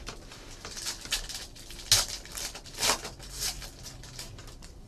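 Foil wrapper of a Panini Contenders football card pack crinkling and tearing as it is ripped open by hand, with two sharp crackles about two and three seconds in.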